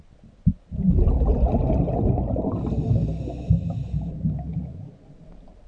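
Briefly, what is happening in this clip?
Scuba diver's breathing through a regulator heard underwater: two long exhalations of bubbling rumble.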